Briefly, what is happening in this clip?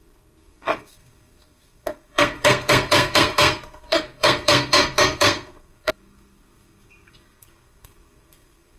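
Small hammer tapping a rivet on a bench vise's anvil.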